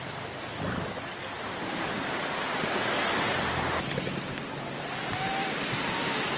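Surf washing onto a beach: a steady rush of breaking waves that swells for a few seconds, changes abruptly a little after three and a half seconds in, and swells again near the end.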